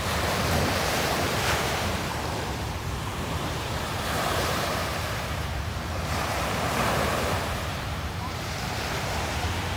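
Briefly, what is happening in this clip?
Small sea waves breaking and washing onto a sandy beach.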